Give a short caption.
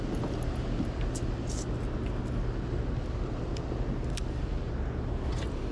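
Steady rushing rumble of water below a hydroelectric dam, with a constant low hum under it. Light clicks and taps come through now and then.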